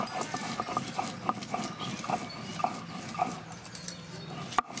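Stone roller rocking and grinding chopped onions into paste on a flat shil-pata grinding stone: stone knocking and scraping on stone in an uneven rhythm about twice a second, with one sharper knock near the end.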